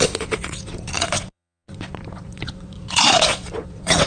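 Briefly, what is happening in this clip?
Foley recordings of a person eating crunchy food, played as a series of separate takes: crisp bites and chewing crunches.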